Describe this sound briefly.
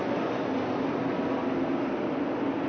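Powder-coating booth's extraction fans running.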